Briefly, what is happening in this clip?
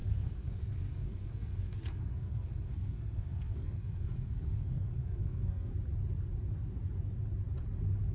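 Steady low rumble of road noise inside a moving car's cabin, tyres running on a wet road, with a few faint ticks.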